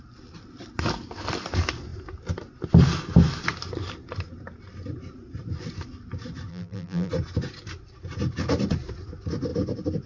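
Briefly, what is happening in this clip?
A metal click pen writing on crumpled wrapping paper: faint scratching of the tip mixed with paper crinkling and rustling.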